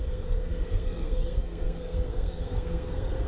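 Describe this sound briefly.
Kubota M6040 tractor's diesel engine running steadily as it tows a trailer loaded with rice sacks.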